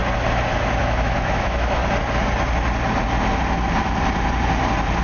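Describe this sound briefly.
Steady engine and road noise heard inside the cabin of a moving vehicle: a low rumble with a faint steady whine over it.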